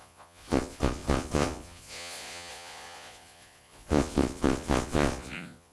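Heavy knocking on a wooden door: two rapid bouts of four or five knocks, a few seconds apart.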